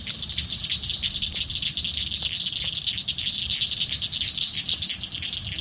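Night chorus of insects: a high, steady, rapidly pulsing chirring, over a low background rumble with a few faint clicks.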